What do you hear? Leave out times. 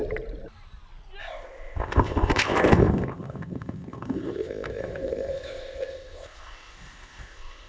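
Children jumping and splashing into a swimming pool.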